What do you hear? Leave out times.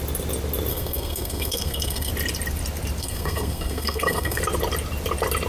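Dilute hydrogen peroxide poured from a graduated cylinder into a glass Erlenmeyer flask.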